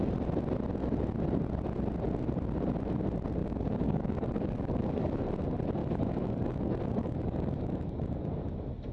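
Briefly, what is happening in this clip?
Motorcycle riding with wind rushing over the camera microphone on top of engine and road rumble.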